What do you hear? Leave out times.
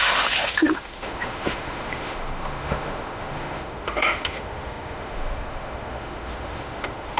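Water poured from a bucket onto the concrete mix around a door post footing, with scattered knocks and clinks.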